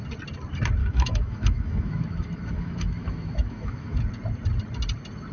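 Car driving, heard from inside the cabin: a low, uneven rumble with a faint steady hum, and scattered light clicks and ticks at irregular intervals.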